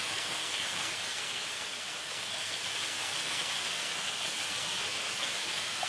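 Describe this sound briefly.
Waterfall rushing steadily, a constant hiss of falling water.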